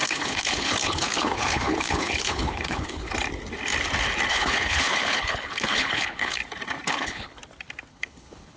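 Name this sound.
push toy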